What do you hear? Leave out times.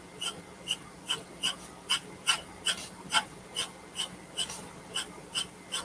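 Graphite pencil hatching on drawing paper.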